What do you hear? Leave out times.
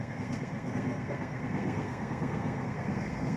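Running noise of an LHB passenger coach at speed, heard from its window: a steady rumble of wheels on rail with a clickety-clack.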